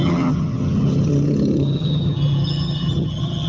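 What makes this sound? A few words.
motorcycle exhaust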